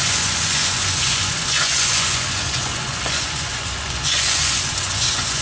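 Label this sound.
frying batter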